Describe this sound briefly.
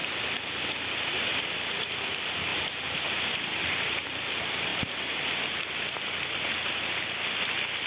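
A steady, even hiss of outdoor background noise with no distinct events, strongest in the upper-middle range.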